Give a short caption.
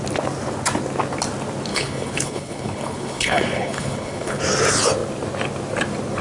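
Close-miked eating: a person gnawing and chewing braised pork trotter (jokbal) meat off the bone, with many irregular sharp clicks and smacks of biting and mouth sounds, a few of them louder.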